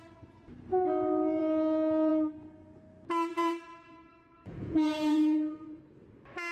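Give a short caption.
Train horns sounding in quick succession: a long string of short blasts of different pitches, one after another.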